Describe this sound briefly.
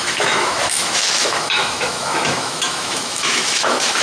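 Ratchet wrench clicking as the caliper mounting bracket bolt is worked loose, with scattered metallic clinks of tool on the brake parts.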